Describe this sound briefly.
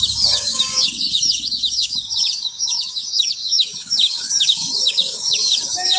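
A flock of young chicks peeping without pause, many short, high cheeps falling in pitch and overlapping.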